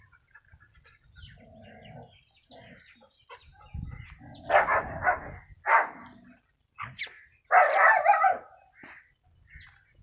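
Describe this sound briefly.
A dog barking.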